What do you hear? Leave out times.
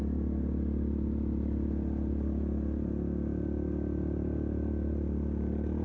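ATV engine running steadily while riding.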